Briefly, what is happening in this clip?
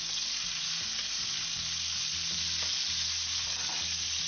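Meat searing in hot bacon grease and butter in a cast iron skillet, a steady loud sizzle as it browns and caramelises.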